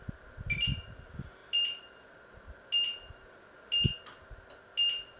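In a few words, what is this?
stove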